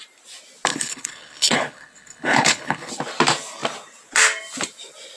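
Sharp plastic knocks and clicks as the parts of a Black & Decker upright vacuum are handled, about seven separate strikes, the loudest about four and a half seconds in. The vacuum's motor is not running.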